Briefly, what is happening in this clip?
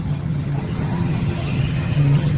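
City traffic ambience: a steady low rumble of road traffic, with indistinct voices mixed in.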